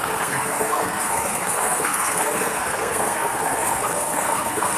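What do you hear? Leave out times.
Small rocky stream running over boulders in little cascades: a steady, unbroken rush of splashing water, with a steady high hiss over it.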